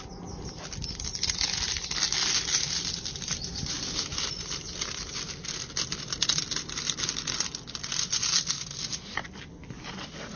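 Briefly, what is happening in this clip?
Plastic cover film on a diamond-painting canvas crinkling and rustling in uneven bursts as hands and a plastic scraper smooth the canvas flat.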